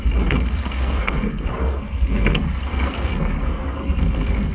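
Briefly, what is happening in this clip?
Quadruple sculling boat being rowed.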